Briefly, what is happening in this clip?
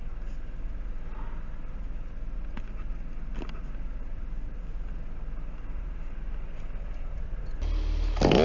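A low steady engine drone.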